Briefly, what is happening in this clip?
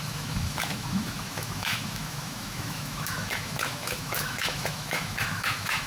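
A bowl of sauced fried chicken wings being shaken to toss them: a few single light knocks.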